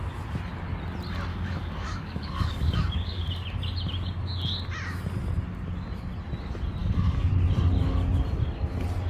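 Crows cawing several times in the first half, over a steady low hum that gets louder near the end.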